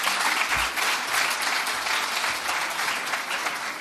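Audience applauding, a dense steady clapping that slowly thins out near the end.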